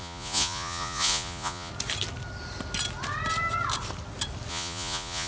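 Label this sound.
chopping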